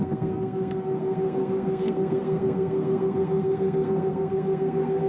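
Airbus A320 cabin noise while taxiing: the jet engines at idle give a steady hum with one held tone, over a low rumble from the aircraft rolling on the taxiway. A single knock is heard right at the start.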